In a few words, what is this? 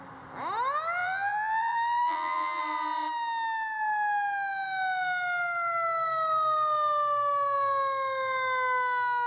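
siren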